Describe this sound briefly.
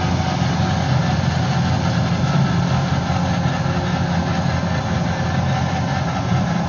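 Rice combine harvester's diesel engine running steadily while the machine works through deep, waterlogged mud.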